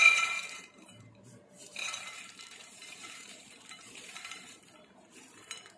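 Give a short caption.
Fried coated peanuts poured from a pan onto a ceramic plate, clattering and clinking against it with a short ring from the plate.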